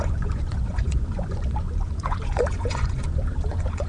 New road into Saemangeum wetland area, inside Saemangeum seawall - Steel fence across wetland
Inside the Saemangeum seawall, a 7ft steel sheet wall runs beside new roading into the tidal wetland.
Jeollabuk-do, South Korea, 4 May 2017